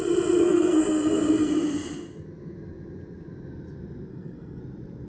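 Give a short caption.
Film sound-design effect.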